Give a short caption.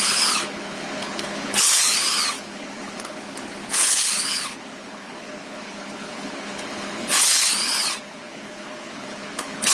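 Cordless impact wrench spinning off the differential cover bolts of a GM 9.5-inch 14-bolt axle.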